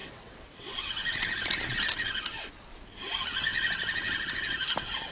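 Spinning reel on a feeder rod being cranked to wind in a hooked fish: a ticking whirr from the reel's gears, in two spells of about two seconds each, with a short pause between them.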